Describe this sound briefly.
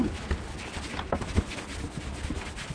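Cloth rubbing linseed oil into an oak tool handle, with scattered light knocks and taps as the handle and oil jar are handled on the wooden workbench.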